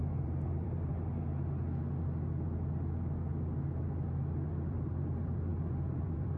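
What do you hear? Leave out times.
Steady drone of jet engines and airflow heard inside the cabin of a Boeing 737-900 in flight, with a low hum under it. Its tone shifts abruptly a few times.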